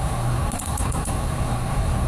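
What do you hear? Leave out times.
Typing on a computer keyboard in short bursts of a few keystrokes.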